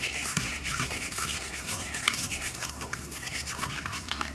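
Dog toothbrush scrubbing a dog's teeth: rapid, continuous scratchy back-and-forth strokes of stiff bristles.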